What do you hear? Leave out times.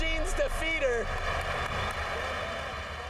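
Arena crowd cheering and applauding.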